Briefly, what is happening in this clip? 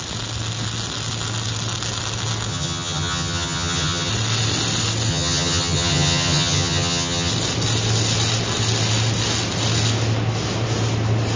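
MIG welding arc crackling and hissing steadily, with a steady low hum underneath.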